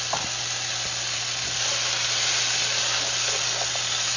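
Chopped onion and bell peppers sizzling steadily in hot olive oil in a frying pan, stirred with a spatula, with a light knock about a third of a second in.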